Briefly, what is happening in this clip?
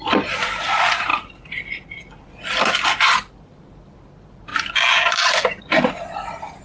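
Unboxing sounds: cardboard box flaps opened and a toy coin bank in clear plastic packaging pulled out by hand. The handling comes in four bursts of rustling and scraping with sharp clicks, and there is quiet between the bursts.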